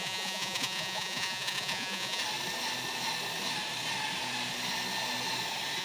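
Electric high-speed buffer with a wool polishing pad running steadily: an even motor whine over a high hiss.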